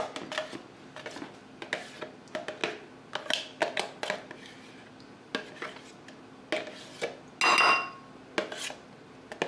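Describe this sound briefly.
Metal spoon clicking, scraping and clinking against a ceramic bowl and a plastic tub as thick Greek yogurt is spooned into the bowl.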